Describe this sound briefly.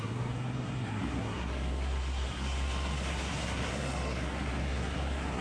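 Road traffic noise.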